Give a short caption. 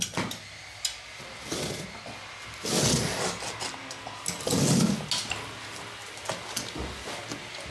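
Carpet being worked by hand onto a gripper strip at a doorway threshold: irregular rubbing and scraping of the carpet against the strip and floor, with scattered clicks and knocks.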